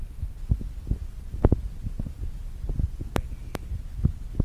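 Footsteps of a hiker walking on a gravel trail, heard as irregular dull thumps about two a second, with a few sharp clicks from the handheld phone jostling.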